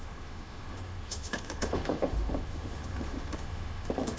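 Small clicks and taps of screws, a screwdriver and plastic frame parts being handled while fitting a quadcopter's GPS mount, in a cluster about a second in and another near the end, over a low steady hum.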